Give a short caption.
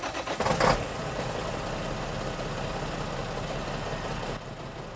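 Benchtop drill press switched on at its push-button switch and running.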